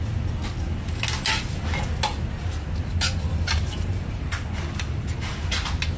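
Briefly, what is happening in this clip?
Scattered clicks and taps of plastic and metal parts of an opened laser printer being handled and lifted out.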